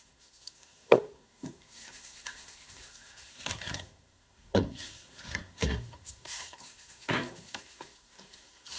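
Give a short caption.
MDF skirting-board pieces handled and set down, giving scattered sharp knocks.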